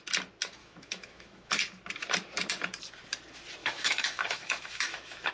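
Benelli SuperNova pump shotgun parts clicking and knocking together as the barrel is worked and aligned into the receiver during reassembly. The clicks come irregularly, in short bunches, as the parts catch and slip before seating.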